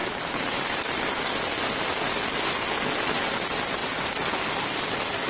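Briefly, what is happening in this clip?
Steady rain falling on wet pavement and rooftops: an even, continuous hiss.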